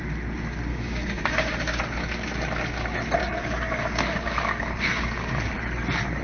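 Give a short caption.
Water running from a new Whirlpool side-by-side refrigerator's door dispenser into a foam cup. This is the first water drawn through the new line, run off to flush it.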